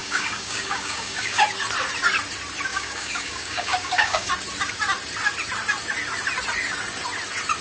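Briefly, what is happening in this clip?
A flock of broiler chickens clucking and cheeping continuously, with a faint steady hum from the spinning belt-driven side fan beneath.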